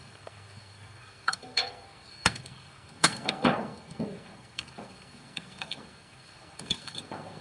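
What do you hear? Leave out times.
Lumps of charcoal and wood knocking and clinking against a steel barrel grill as it is loaded with fuel, in irregular single knocks.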